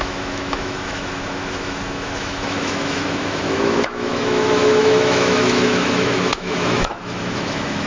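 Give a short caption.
Steel cleaver chopping grilled chicken on a wooden chopping block: sharp knocks at irregular intervals, in two bunches, over a steady hum.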